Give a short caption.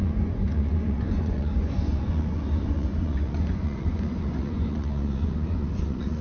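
Cabin noise of a Sydney Trains Waratah B-set electric train running.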